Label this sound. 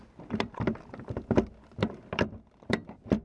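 hand tools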